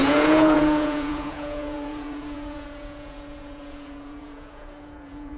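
RC model airplane's motor throttling up, its whine rising in pitch and then holding one steady high-pitched note, loudest in the first second and slowly fading afterwards.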